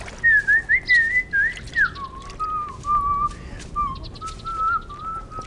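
A person whistling a tune. Short rising and falling phrases give way, about halfway through, to longer held notes a little lower in pitch.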